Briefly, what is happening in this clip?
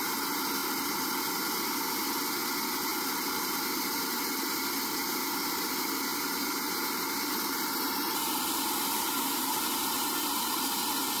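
Air flow bench running steadily, its motors pulling air through an intake manifold at about 350 cfm with a continuous rush of air.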